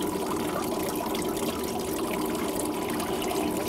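Steady trickle of water running from the egg counter tank's white PVC discharge pipe into a mesh strainer below.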